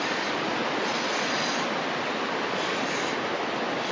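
A steady rushing hiss, like wind or moving water, with two brief brighter swells about a second and three seconds in.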